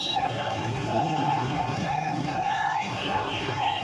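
A dense crowd of voices calling and shouting over one another, no single voice standing out.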